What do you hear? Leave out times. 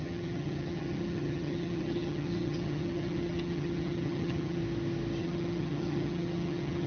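Steady mechanical hum of aquarium equipment, holding one constant tone with a weaker lower tone beneath it.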